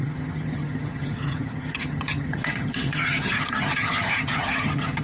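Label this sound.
spoon stirring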